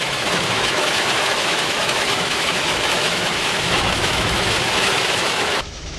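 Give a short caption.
Heavy rain pelting the car's roof and windscreen, heard from inside the moving car as a loud, even hiss.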